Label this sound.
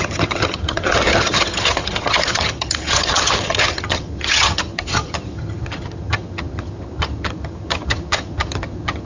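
plastic bag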